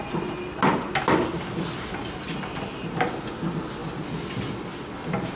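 Hands pressing the edge of a new silicone cover into the frame of a 3D vacuum heat press plate: two sharp clicks about a second in, then faint taps and handling noise.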